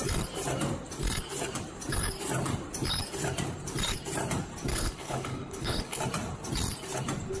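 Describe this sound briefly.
Automatic KF94 face mask production line running: a steady rhythm of mechanical clacks and clicks from its stations.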